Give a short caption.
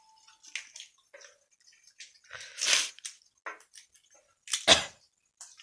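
Dry tamarind pods being shelled by hand.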